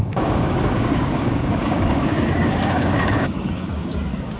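Roller coaster train running over a wooden coaster's steel-topped track: a loud, steady rumble that starts suddenly just after the start and drops away abruptly about three and a half seconds in, leaving a quieter, more distant rumble.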